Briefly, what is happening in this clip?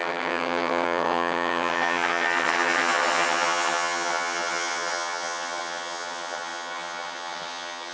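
A road vehicle passing.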